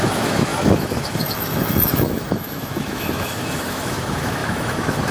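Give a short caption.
Engine and road noise of a moving vehicle heard from inside it, with traffic passing.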